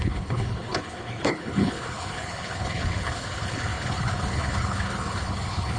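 Chevrolet Colorado ZR2's 3.6-litre V6 idling steadily. Sharp clicks about one and one and a half seconds in, the second the loudest, as the hood latch is released and the hood lifted.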